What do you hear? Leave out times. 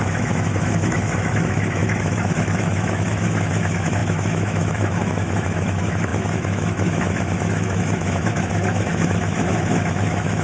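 Fox-body Ford Mustang GT's V8 idling steadily, low and even, with no revving.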